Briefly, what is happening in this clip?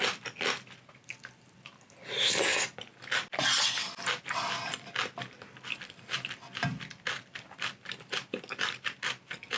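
Close-miked eating: crunching and chewing of cabbage kimchi, mixed with a wooden spoon scooping broth-soaked rice from a metal pot. The sounds come as irregular wet clicks and crunches.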